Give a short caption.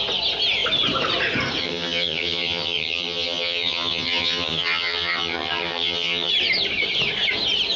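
A large flock of two-month-old Giriraja and Gramapriya chickens cheeping without a break: many short, high, falling peeps overlapping in a dense chorus.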